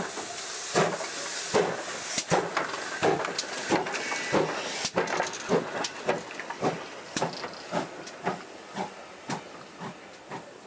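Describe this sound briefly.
GWR 'Large Prairie' 2-6-2T tank locomotive 4160 getting its train away.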